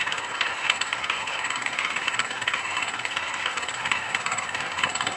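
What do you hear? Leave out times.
Milling machine running a gear-cutting disc cutter through a 4340 chromoly steel gear blank on the finish-depth pass: a steady machine whine with the dense ticking hiss of the cutter teeth shearing steel.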